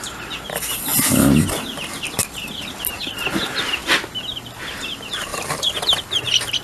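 Baby chicks peeping: many short, high, falling peeps in quick succession, with a sharp click about two seconds in.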